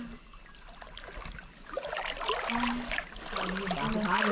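Creek water sloshing and splashing around legs wading through it, starting about two seconds in, with a few short wordless voice sounds such as humming.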